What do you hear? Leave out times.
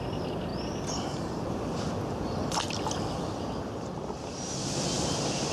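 Outdoor ambience by a pond.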